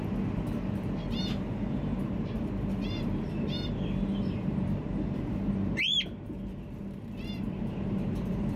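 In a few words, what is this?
cockatiel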